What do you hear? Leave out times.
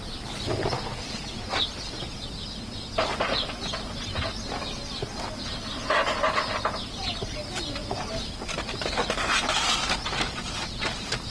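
Farmyard background of small birds chirping and a hen clucking now and then, with soft taps, rustles and scrapes of hands working bread dough and a wooden peel being slid into a mud bread oven.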